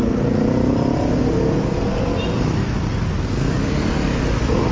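A motor vehicle engine running over a steady low rumble, its pitched drone clearest in the first two seconds.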